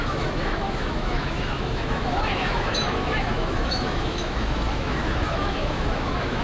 Walking in the dusk market, Traffic sound, vendors peddling, Binaural recordings, Sony PCM D100+ Soundman OKM II